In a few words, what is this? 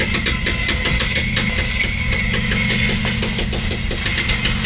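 ambient drone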